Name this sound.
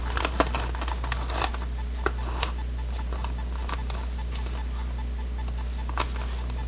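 paper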